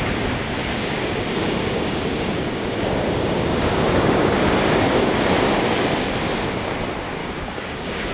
南田村, Daren Township - Sound of the waves
Sound of the waves, The weather is very hot
Zoom H2n MS +XY
Taitung County, Daren Township, 台26線, 5 September, 14:06